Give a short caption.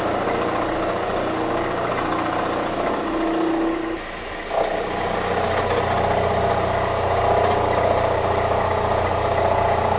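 Four sharp knocks.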